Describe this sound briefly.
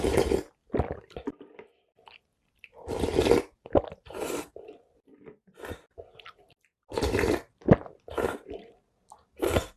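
Close-miked slurping of ramyeon broth and noodles from a wooden spoon.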